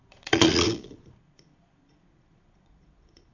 Pots 5-shoved dry
Set of 5 crockery planter pots shoved along cement. Dry recording. Foley uses.
dry, garden, crockery, foley, pots, crash